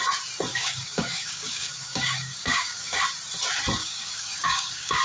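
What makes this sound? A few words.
spatula stirring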